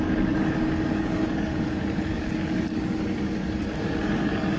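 An engine running steadily at a constant speed, with an unchanging hum.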